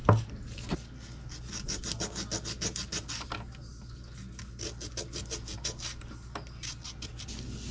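A carved wooden popper lure body being sanded by hand with a small piece of sandpaper, in runs of rapid back-and-forth rubbing strokes. There is a sharp click about half a second in.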